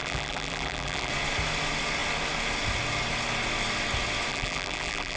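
Homemade siphon's 12 V mini water pump running steadily, drawing aquarium water and debris up through a clear hose, with a low hum and a few soft knocks. A loud sound dies away at the very start.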